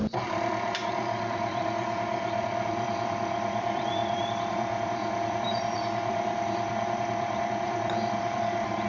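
KitchenAid stand mixer with a dough hook running with a steady motor hum, working flour in a glass bowl. A couple of light clicks and a few faint high chirps are heard over it.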